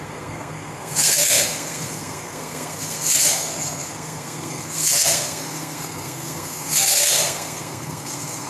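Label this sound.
hiss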